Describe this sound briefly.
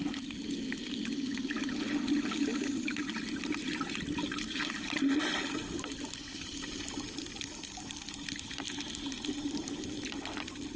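Muffled underwater sound picked up by a submerged camera: a steady, wavering low rush of moving water with scattered sharp clicks.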